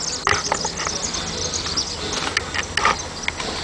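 A few sharp clicks and knocks of a camera being handled: the loudest about half a second in, then a close pair near the end.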